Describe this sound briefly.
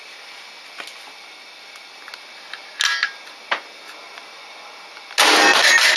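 A big-bore .50-calibre PCP air rifle firing a 455-grain slug.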